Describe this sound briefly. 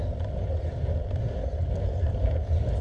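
Wind buffeting and road rumble on the microphone of a handlebar-mounted camera as a road bike rides uphill: a steady low rumble.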